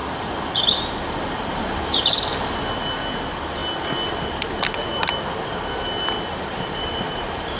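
Small birds chirping, loudest about a half to two and a half seconds in, over the steady low running of a Class 150 diesel multiple unit standing at the platform. Two sharp clicks come about four and a half seconds in.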